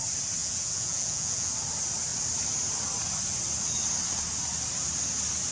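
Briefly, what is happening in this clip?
Steady outdoor background noise: a constant high-pitched hiss over a low rumble, with no distinct events.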